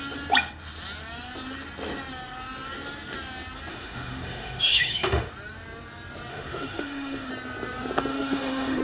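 Battery-powered robot cleaning ball whining from its small electric motor as it rolls across a wooden floor, the pitch wavering up and down. It knocks against something about half a second in and again about five seconds in.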